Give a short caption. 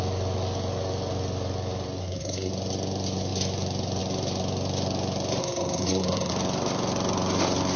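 Gasoline lawn mower engine running while cutting grass.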